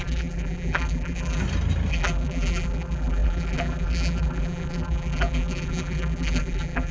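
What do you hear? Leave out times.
New Holland LS170 skid steer's diesel engine running steadily, driving a hydraulic wire winder that reels in old barbed wire. Frequent sharp clicks and rattles come from the wire as it is wound onto the reel.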